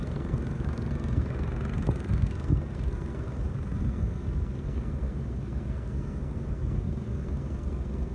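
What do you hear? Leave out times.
Wind rumbling on the microphone over the steady running of a boat engine on the river, with a few sharper buffets.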